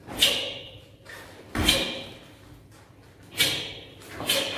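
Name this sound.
martial arts uniform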